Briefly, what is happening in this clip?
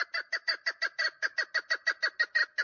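Chukar partridge calling.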